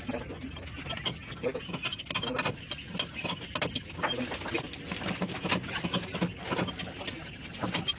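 Hammer striking a metal tube used as a drift to drive a new bearing onto a radiator pump's impeller shaft: a dozen or so sharp metallic knocks that ring briefly, irregularly spaced and coming thicker from about two and a half seconds in, over a steady low hum.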